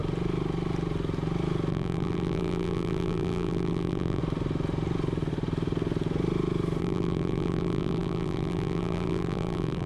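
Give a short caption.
KTM sport motorcycle engine running steadily under way, heard from the bike itself.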